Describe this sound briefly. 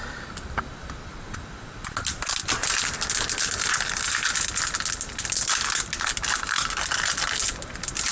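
A Panini Rookie Anthology hockey card pack being torn open, its wrapper crinkling and the cards rustling in the hands.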